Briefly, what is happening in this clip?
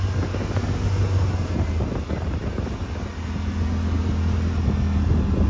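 Yamaha RMAX side-by-side's engine running while driving the trail, its note rising and falling with the throttle, with wind buffeting the microphone.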